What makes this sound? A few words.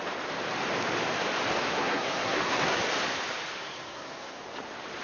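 ocean waves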